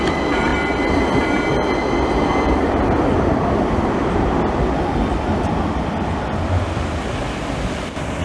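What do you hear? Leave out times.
Electric low-floor tram passing close by on street track.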